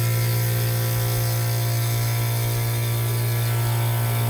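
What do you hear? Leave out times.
Central air-conditioner condenser unit running: a steady low hum from the compressor, with several higher steady tones and a rush of fan air over it.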